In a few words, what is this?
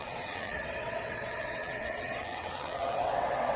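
hair dryer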